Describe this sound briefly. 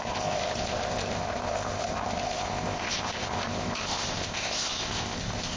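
Oil sizzling quietly on a hot griddle over a steady low hum.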